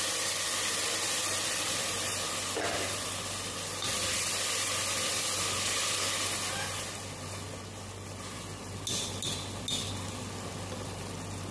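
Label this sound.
sizzling pot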